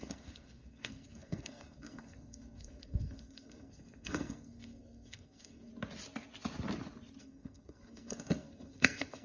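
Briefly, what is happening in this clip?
Wiring harness and plastic connectors being worked loose and pulled out of a rusty scooter frame by gloved hands: scattered clicks, knocks and rustling, over a faint steady low hum.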